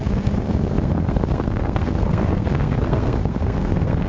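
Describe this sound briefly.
Multirotor drone's electric motors and propellers humming steadily, heard from the drone's own camera, with wind rushing over the microphone.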